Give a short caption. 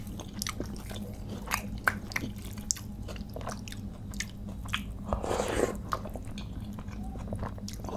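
Close-miked eating sounds of a person eating soaked rice by hand: steady chewing with many small wet clicks and smacks.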